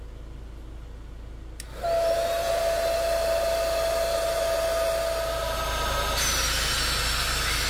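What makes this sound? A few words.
air pump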